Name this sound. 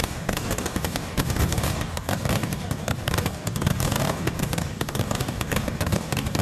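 fireworks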